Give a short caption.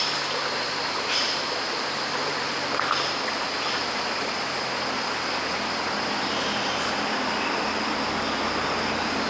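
Creek water running steadily over and between rocks.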